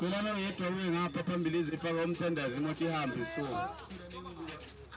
Entumbane Rank, Bulawayo, Zimbabwe - Binga bus leaving Entumbane rank
...the bus is still filled with traders when it starts leaving the rank… the driver reminds that they have to leave… and soon is the last change to drop out… one passenger says a prayer… and off we go on a 6 – 8 hours journey to “the back of beyond”…
(...the mic is an unusual feature… I think it’s the only time in my many journeys that I heard it functioning...)
mobile phone recording
15 May 2016